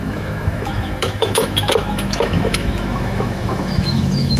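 Several sharp, irregular clicks and clinks of hand tools working on the scooter, bunched together from about half a second in, over a faint steady low hum.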